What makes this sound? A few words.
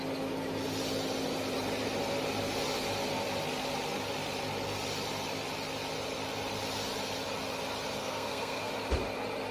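small motor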